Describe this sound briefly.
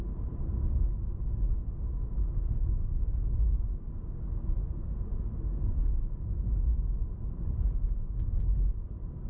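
Steady low rumble of a Mercedes-Benz C220 CDI diesel car on the move: road and driving noise.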